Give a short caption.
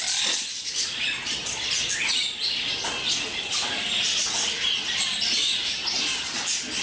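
Many small cage birds chirping and chattering at once: a dense, continuous chatter of short, high chirps.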